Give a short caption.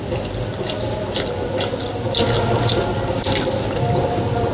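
Fingers mixing and squeezing rice with dal on a plastic plate, making wet, sticky squishing sounds.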